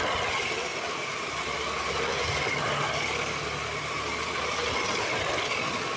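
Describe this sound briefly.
Toy radio-controlled monster truck driving on a concrete floor: its electric motor whines steadily over the noise of its tyres, with a few short knocks.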